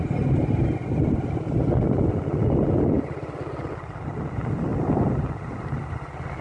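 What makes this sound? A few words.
motorcycle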